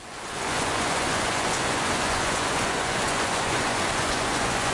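Heavy tropical downpour in a steady hiss, with water gushing from a roof drain spout.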